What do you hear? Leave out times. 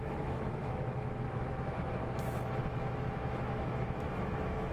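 LiAZ-5250 bus cruising on a highway, heard from inside the cabin: a steady engine and road drone with a whine that drifts slowly in pitch.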